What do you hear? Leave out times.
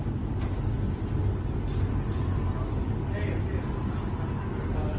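Cabin noise inside an LA Metro E Line light rail car running between stations: a steady low rumble of the moving train on its rails. Faint voices come through at times.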